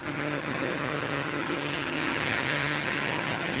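Engine of a heavy painted goods truck running close by as the truck rolls slowly alongside: a steady, loud mechanical drone with a low hum.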